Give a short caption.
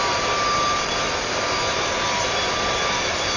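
Evolution R255SMS sliding mitre saw with the standard Evolution multi-purpose blade.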